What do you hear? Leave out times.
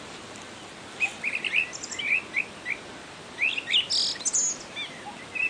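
Several small birds chirping, short quick calls and trills overlapping one another without a break.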